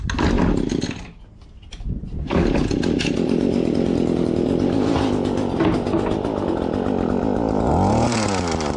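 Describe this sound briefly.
Echo HC-152 hedge trimmer's small two-stroke engine.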